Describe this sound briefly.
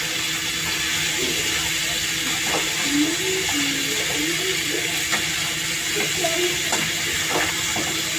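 Cauliflower, potatoes and peas frying in hot oil in a karahi: a steady sizzle, with a metal spatula stirring the vegetables and knocking sharply against the pan a few times.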